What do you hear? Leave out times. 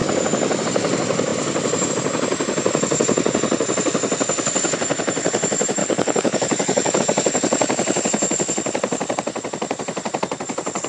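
CH-47 Chinook tandem-rotor helicopter in a low hover and settling onto the runway. Its two rotors chop with a fast, even blade slap over the steady high whine of its twin turboshaft engines.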